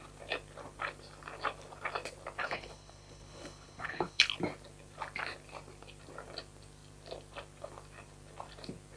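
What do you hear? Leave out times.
Close-up mouth sounds of a person chewing fried fish and rice: short, irregular wet clicks and smacks.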